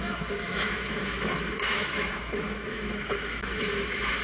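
Ice rink sound: skate blades scraping on the ice over a steady hum, with a few sharp clicks, the loudest about two seconds in.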